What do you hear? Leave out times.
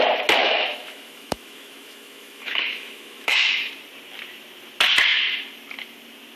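A chalk line snapped against a concrete floor: about five sharp snaps, most with a short hiss around them.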